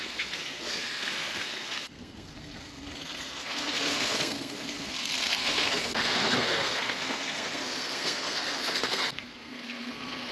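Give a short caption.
Wind rushing over the microphone together with mountain-bike tyres running over a wet, muddy trail. The sound changes abruptly several times.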